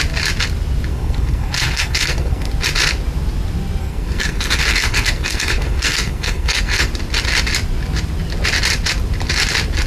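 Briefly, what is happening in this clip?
GAN 460 M 4x4 speedcube being turned fast in a timed solve.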